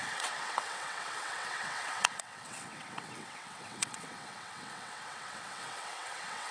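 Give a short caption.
Steam locomotive getting under way.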